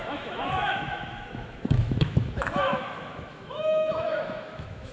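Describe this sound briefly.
Indoor soccer ball being kicked on artificial turf: a few sharp thuds.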